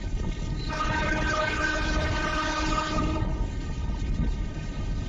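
Meter-gauge diesel locomotive's horn sounding one long blast of about two and a half seconds, beginning about a second in. It rises over steady wind buffeting on the microphone and the running noise of the train.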